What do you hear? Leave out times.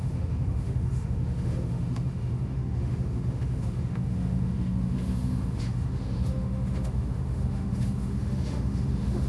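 Inside the cabin of an Airbus A330-300 during engine start: a steady low rumble.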